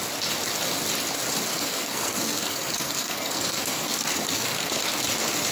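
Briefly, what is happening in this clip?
Steady rain falling, an even hiss with many separate drops ticking throughout.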